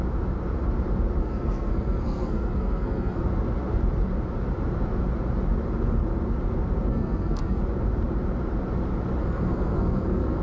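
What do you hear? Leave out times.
Steady road noise of a car driving along, tyres on asphalt and the engine, with a faint steady hum underneath.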